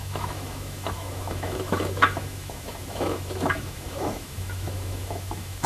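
Light clicks and clinks as a 6-volt car battery is set in place and its terminals and cables are handled and tightened, with a sharper click about two seconds in and another near the end, over a steady low hum.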